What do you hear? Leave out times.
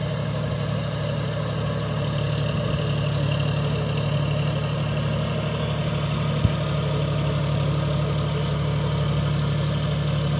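Diesel tractor engine running steadily at an unchanging pitch.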